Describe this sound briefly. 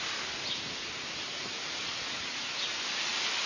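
Outdoor ambience.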